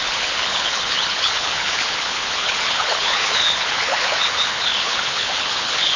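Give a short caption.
Small waves lapping and trickling softly against the lake shore, with a few faint bird chirps in the background.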